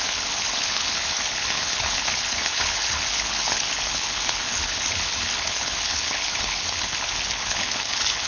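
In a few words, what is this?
sizzling meat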